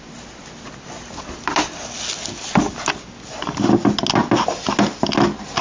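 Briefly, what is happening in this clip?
Plastic dolls and toy dollhouse furniture being handled: irregular clicks, taps and rustles.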